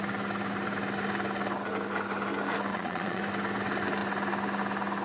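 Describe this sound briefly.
Electric drill boring into wood with a Forstner bit, running at a steady pitch.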